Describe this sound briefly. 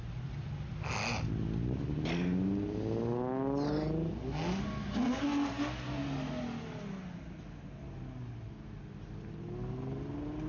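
A procession of sports cars, Nissan 350Zs among them, pulling away one after another past the listener. Each engine revs and rises in pitch as it accelerates by.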